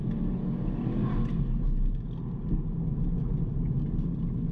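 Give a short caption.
A 1996 Subaru Impreza WRX STi's turbocharged flat-four engine, heard from inside the cabin, is driven hard. The revs rise and fall again and again.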